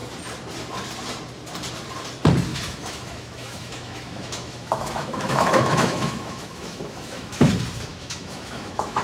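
Bowling alley: a heavy thud of a bowling ball landing on the wooden lane about two and a half seconds in, a clatter of pins a couple of seconds later, and another ball thud near the end.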